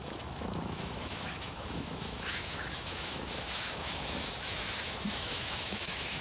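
Domestic cat purring faintly, fading out about half a second in, followed by soft rustling noises.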